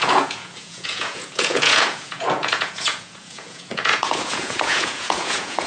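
Soft rustling and handling as a silk scarf is tied onto a quilted leather handbag. From about four seconds in, footsteps tap on a hard pavement at about two steps a second.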